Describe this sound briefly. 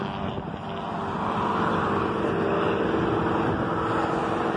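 Road traffic on a multi-lane road: cars passing one after another, a steady rush of engines and tyres.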